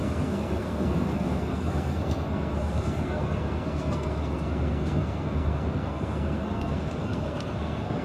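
Regional train running at steady speed, heard from inside the carriage: an even rolling rumble with a few faint ticks.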